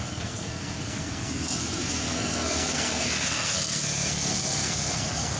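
Steady low rumble of road traffic, with a vehicle passing and swelling about three and a half to four and a half seconds in.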